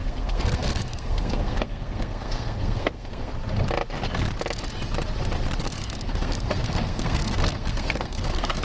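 Cabin noise of an SUV (Mahindra XUV500) driving over a rough, rocky track: a steady low rumble with constant small rattles and knocks. The noise dips briefly about three seconds in.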